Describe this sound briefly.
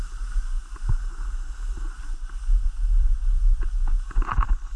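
Skis sliding and scraping over snow, an irregular hiss with a few louder rasps, over a steady low rumble of wind buffeting the microphone.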